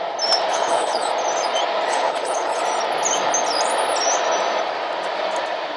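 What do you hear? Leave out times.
Radio-controlled model construction trucks running.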